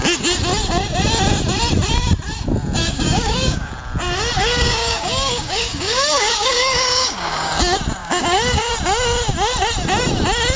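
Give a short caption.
LRP ZR.32 nitro engine of a 1/8-scale RC truggy, fitted with a tuned pipe, revving up and down over and over as the truck is driven, its pitch rising and falling in quick sweeps.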